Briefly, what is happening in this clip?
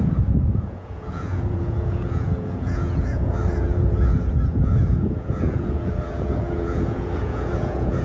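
Crows cawing repeatedly from a treetop flock over a steady low outdoor rumble.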